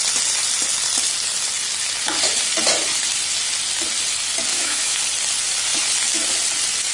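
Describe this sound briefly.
Hot mustard oil sizzling with a steady hiss in a wok as chopped vegetable pieces are tipped onto frying onions and stirred in, with a spatula scraping and knocking against the pan now and then.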